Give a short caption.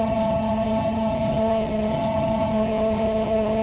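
EasyStar RC foam plane's electric motor and propeller whining at a steady pitch, heard close up from a camera mounted on the airframe, with wind noise rushing over the microphone.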